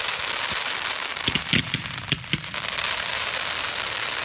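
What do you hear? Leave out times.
Aerial fireworks display.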